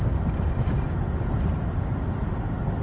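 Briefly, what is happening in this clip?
Steady road noise inside a moving car's cabin at highway speed: a low rumble of tyres and engine with a hiss of wind.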